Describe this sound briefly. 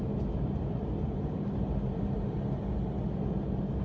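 Steady low roar of a jet airliner's engines and airflow heard inside the cabin during descent, with a low hum running through it.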